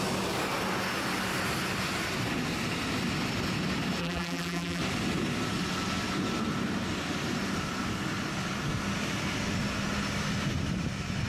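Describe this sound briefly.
Embraer Phenom 100 business jet's twin turbofan engines: a high whine early on.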